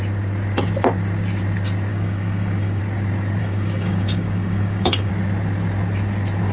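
Steady low hum with two short, light clicks, one about half a second in and one about four and a half seconds in, from a spoon and silicone brush at work as melted chocolate is drizzled and spread on dough.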